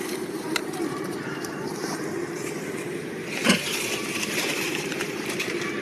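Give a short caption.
Steady outdoor background hum with scattered sharp clicks and crackles.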